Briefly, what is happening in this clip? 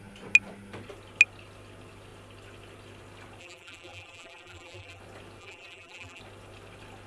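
A top-loading washing machine runs on a cotton cycle, with water sounds over a steady motor hum.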